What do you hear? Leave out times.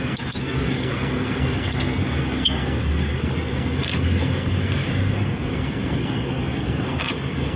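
Scotch eyed wood auger bit turned by hand into a dead log, giving a string of short, sharp, high-pitched squeaks at irregular intervals as the screw point and cutters bite into the wood, over a low steady background hum.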